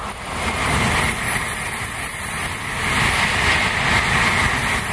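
N700-series Shinkansen bullet train running past on the station curve: a loud, steady rush of wheels on rail and air along the car bodies, building about a second in.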